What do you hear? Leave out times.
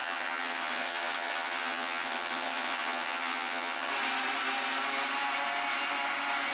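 Tractor diesel engine running steadily under load, heard close up from the driver's seat while pulling through a corn field during silage cutting.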